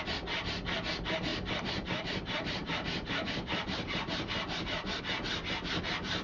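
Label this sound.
file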